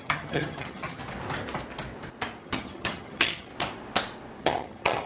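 Massage therapist's hands striking a man's back in quick percussive massage strokes: a run of sharp slaps about three a second, the last few louder.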